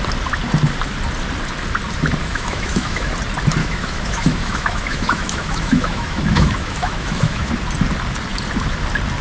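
Light rain falling on a lake and a wet wooden dock: a steady hiss with scattered ticks of single drops, and soft, irregular low thumps.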